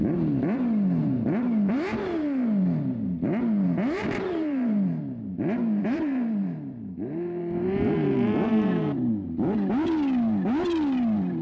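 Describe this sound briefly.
Kawasaki Ninja H2's supercharged inline-four engine being revved in repeated sharp blips.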